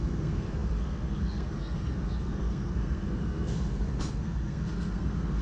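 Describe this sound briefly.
A train running, heard from inside the driver's cab: a steady low rumble.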